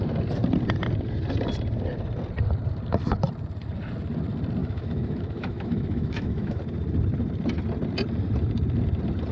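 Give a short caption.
Small Mercury tiller outboard motor running steadily at trolling speed, a low even drone.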